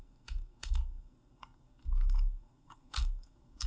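Computer keyboard keystrokes: a few irregular key presses, single or in quick pairs, with short pauses between them, several with a dull low thud.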